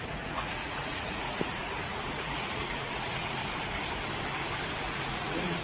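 Water trickling and splashing over stones in a small falaj-style garden channel, a steady faint hiss, with a single small click about one and a half seconds in.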